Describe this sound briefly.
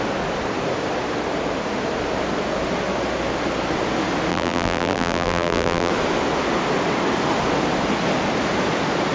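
Steady rushing of ocean surf breaking on the shore below.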